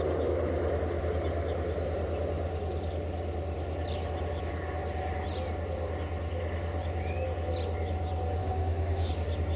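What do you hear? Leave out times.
Crickets trilling steadily in a high, pulsing chirr, over the low steady hum of a diesel locomotive's engine running.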